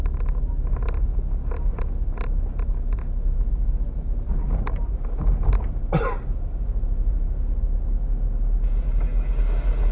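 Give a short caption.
Car driving on a wet, rough street, heard from inside the cabin: a steady low rumble of engine and tyres with frequent knocks and clatter from the road surface.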